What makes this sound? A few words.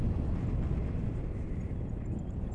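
wind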